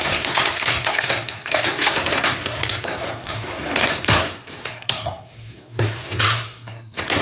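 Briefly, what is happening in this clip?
Raisins being shaken out of a plastic bag into a cup on a kitchen scale: the bag rustles and crinkles and the dried fruit drops in, in irregular bursts with short pauses between.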